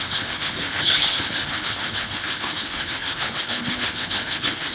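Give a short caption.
Rice grains being rubbed and swirled by hand against the inside of a bowl: a steady, fast scraping rustle.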